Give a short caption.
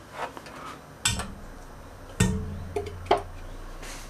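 Steel BT30 tool holders being handled and set into a wooden rack: a scattering of sharp metallic clinks and knocks.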